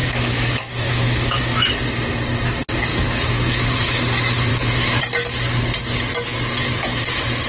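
Metal spoon stirring green seasoning paste in hot oil in a stainless steel pot, with frequent light ticks and scrapes of the spoon on the pot over a steady sizzle.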